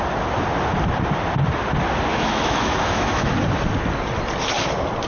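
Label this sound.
wind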